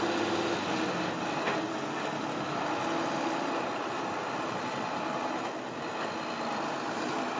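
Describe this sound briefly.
Diesel engines of New Holland tractors working hard under load as the TM155 tows the mud-stuck G210, the engine note stepping up and down in pitch several times.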